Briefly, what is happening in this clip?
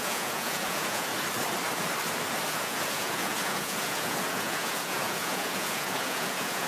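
Heavy hail pelting a swimming pool and patio: a steady, dense roar of countless hailstones splashing into the water and clattering on hard surfaces.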